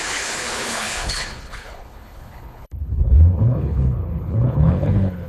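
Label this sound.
car engine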